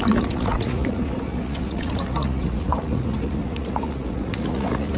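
Oil poured in a thin stream from a bottle into a large metal pot of broth, splashing into the liquid.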